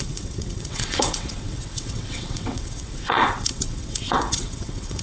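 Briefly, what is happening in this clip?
Knife chopping on a wooden cutting board.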